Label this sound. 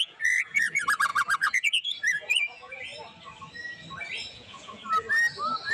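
shama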